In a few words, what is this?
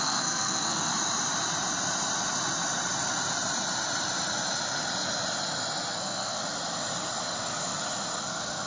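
gas burner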